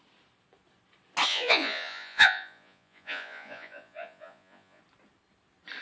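A baby sneezing: one loud sneeze about a second in, followed by a run of shorter, quieter bursts.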